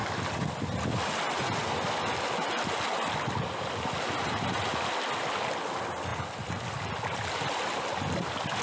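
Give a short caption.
Ocean surf: waves washing in and out in slow swells, laid in as a recorded sound track.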